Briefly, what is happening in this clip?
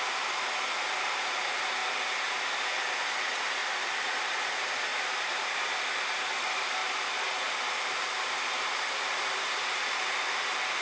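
Loud steady rushing of a station ventilation blower, which the uploader takes for the platform's air blower.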